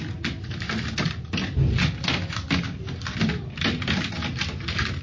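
Toy airplanes clattering and knocking against the slats of a wooden bench as a small child handles them: a quick, irregular run of clicks and taps.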